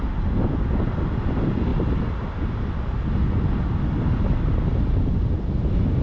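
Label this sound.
wind noise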